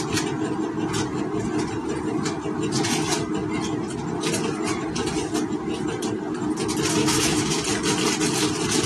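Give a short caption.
Steady low mechanical hum, with irregular crinkling of plastic snack-sachet strips as they are handled and hung on the wall.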